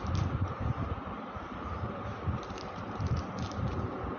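Hands pulling modelling clay out of its plastic wrapper: soft crinkling and rustling with dull low knocks, over steady background noise.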